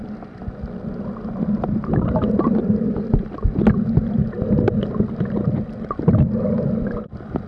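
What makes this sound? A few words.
water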